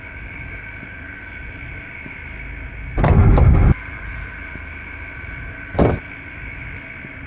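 Car door noises inside a stopped sedan: a loud clatter lasting most of a second about two and a half seconds in, and a short knock about five and a half seconds in, over a steady low hum.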